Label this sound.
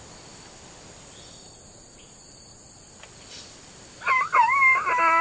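human voice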